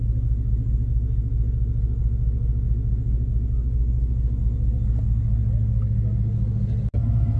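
Loud deep bass from a car-audio system with a wall of subwoofers: a steady low rumble with a fast pulsing pattern riding on it. It drops out for an instant about six and a half seconds in.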